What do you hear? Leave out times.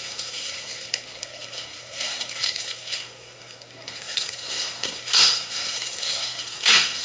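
Kitchen prep with a knife on a cutting board and vegetables going into a roasting dish: irregular knocks and clicks.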